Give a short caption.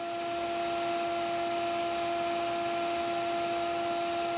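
Grizzly benchtop belt sander running with a steady motor hum while a steel kitchen knife blade is ground on the abrasive belt.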